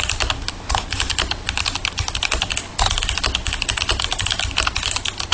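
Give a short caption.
Fast typing on an RK61 mechanical keyboard with Gateron Yellow linear switches: a dense, continuous clatter of keystrokes.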